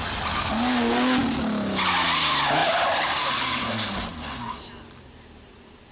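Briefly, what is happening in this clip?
Rally car engine running hard, its pitch falling as the car lifts and slides through a bend.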